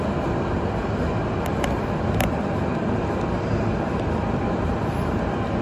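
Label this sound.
pig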